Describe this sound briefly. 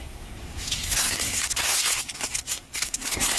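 Small plastic zip bags of diamond-painting drills crinkling and rustling as hands sort through a pile of them.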